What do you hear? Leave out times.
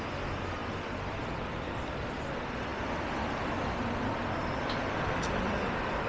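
Steady road traffic.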